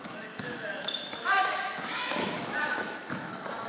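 Basketball bouncing on a gym floor during play, several irregular knocks, over players' and spectators' voices calling out in a large, echoing gym.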